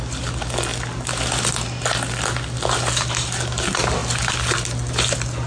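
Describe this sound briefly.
Slime being pulled apart and kneaded by hand, giving a stream of irregular, sharp crackles and pops.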